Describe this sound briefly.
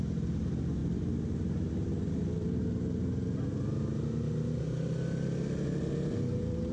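Yamaha R15 V3's single-cylinder engine heard from the rider's seat at low speed, its note climbing and dropping several times with throttle and gear changes.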